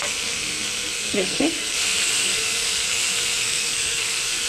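Marinated mutton skewers sizzling in hot butter and oil on a tawa: a steady frying hiss.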